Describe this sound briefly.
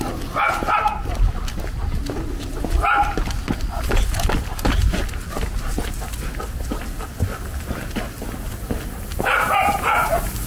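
A dog barking in short bursts.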